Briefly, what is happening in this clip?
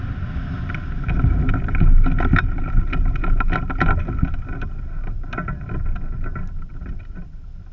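Wind rushing over the wing-mounted microphone of a powered hang glider gliding in with its engine dead after a spark plug lead came off.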